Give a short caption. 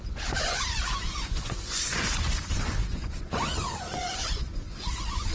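Tent door zipper being drawn open in several long pulls, rasping with a pitch that slides down during each pull, with nylon fabric rustling between them and a low rumble underneath.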